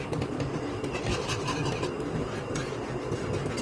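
Wire whisk scraping and clicking against a frying pan as it stirs a thin white sauce, a quick run of irregular scratchy strokes.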